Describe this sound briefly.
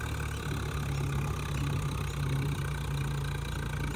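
Tractor diesel engines running hard under load.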